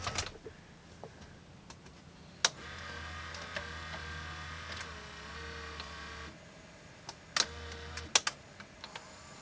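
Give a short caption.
Sharp VC381 VCR mechanism taking in a dummy tape: sharp clicks and clunks from the cassette carriage and mode-change parts.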